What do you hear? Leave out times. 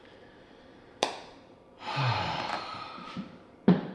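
A man sighing and breathing out heavily a few times.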